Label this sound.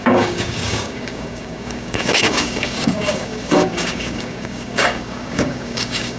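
clicks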